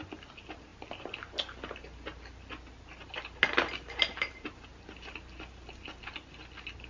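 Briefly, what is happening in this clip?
Close-miked chewing and wet mouth sounds of someone eating king crab meat.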